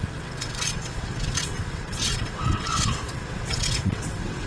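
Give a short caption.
Hand wrench clinking and scraping on a brake backing plate while the new wheel cylinder's bolts are tightened down.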